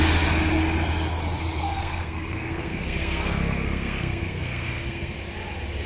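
A large bus's engine running as it passes close by, its low rumble loudest at the start and fading away over the next few seconds into a quieter background of road traffic.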